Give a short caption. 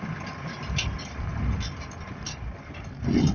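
Sonalika DI-35 tractor's diesel engine running as it pulls a trailer away, with frequent clicks and rattles, fading as it moves off.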